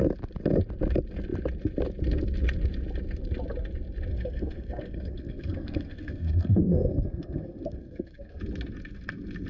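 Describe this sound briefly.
Underwater sound heard through a diving camera's housing: a low water rumble.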